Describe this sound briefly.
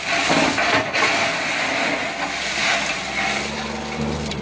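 Rosenqvist SR60 rail-changing machine working along a track, steel rail scraping and clanking over the ballast with machinery running.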